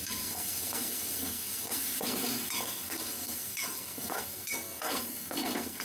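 A spoon stirring and scraping around a metal pan, with irregular clinks against the pan, over the steady sizzle of chopped vegetables frying in butter.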